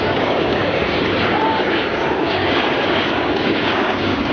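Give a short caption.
USAF F-16 Fighting Falcon's General Electric F110 turbofan roaring through a display pass.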